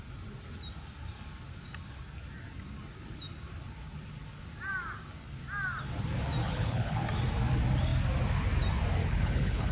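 Outdoor birdsong: small birds giving short high chirps again and again, with two crow caws about halfway through. A little after that, a low, even background noise comes up louder and stays.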